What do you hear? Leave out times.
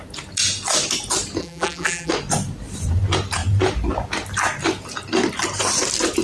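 Close-up chewing and lip-smacking of rice and chicken curry, with wet squishing as fingers mix rice and gravy on the plate: a steady run of irregular short smacks and clicks.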